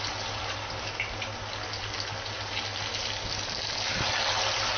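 Masala-coated rohu fish pieces sizzling as they deep-fry in hot oil in a kadai, a steady hiss. The sizzle grows louder about four seconds in as another piece is slid into the oil.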